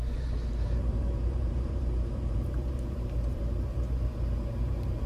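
Steady low electrical hum over faint background hiss, with a soft, brief higher hiss about half a second in.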